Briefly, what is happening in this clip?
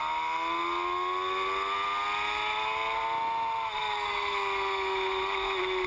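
A 2008 Yamaha R6's inline-four engine under way on a track.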